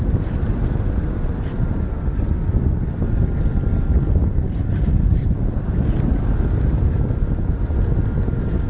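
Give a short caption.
Wind rushing over the onboard camera of a radio-controlled model airplane in flight, mixed with the plane's propeller motor.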